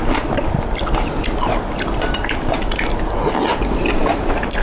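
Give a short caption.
Close-miked chewing and crunching of food, with scattered light clicks of wooden chopsticks against a ceramic bowl.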